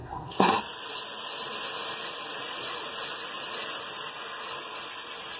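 Blended guajillo chile sauce hitting very hot oil in a pot through a mesh strainer: a loud sizzle that starts suddenly about half a second in and goes on as a steady, even hiss while the sauce keeps pouring.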